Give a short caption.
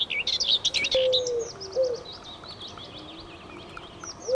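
Birds chirping and trilling busily, with a few short low coos among them.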